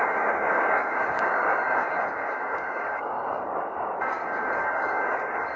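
AM radio static hissing steadily from a Sangean portable radio's speaker, with a faint steady whistle that drops out for about a second in the middle.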